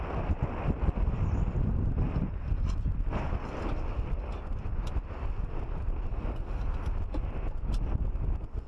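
Wind buffeting the microphone high up on a chimney, a loud, steady low rush, with a few faint clicks now and then.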